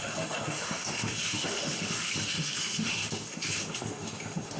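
Milk pouring from a jug into a stainless steel pot, a continuous splashing fill.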